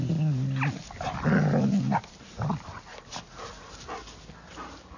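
Two dogs play-fighting, growling in loud wavering bouts for the first two seconds or so, with a quick rising yelp about a second in, then quieter for the rest.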